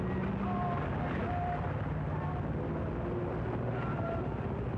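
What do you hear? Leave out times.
A telephone bell rings in two short bursts as a call is put through.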